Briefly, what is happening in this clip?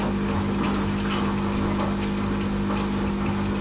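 Aquarium pump humming steadily, with faint, irregular ticks and drips of water.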